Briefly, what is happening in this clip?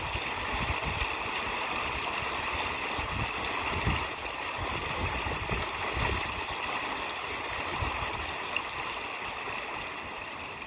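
Water rushing through a fish ladder on a stream in spate after prolonged rain, with wind buffeting the microphone in gusts.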